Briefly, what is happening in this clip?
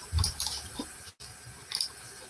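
Irregular sharp clicks and light knocks, a dozen or so spread unevenly.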